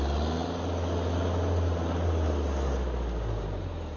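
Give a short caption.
Dresser 100G track loader's diesel engine running, revving up and easing back down several times as the machine works.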